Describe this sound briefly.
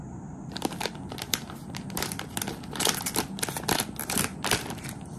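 Packaging of a Kinoko no Yama chocolate snack being opened and handled: crinkling and tearing in about six bursts of rustling, with quiet pauses between them.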